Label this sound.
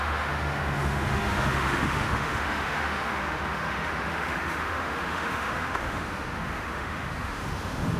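road traffic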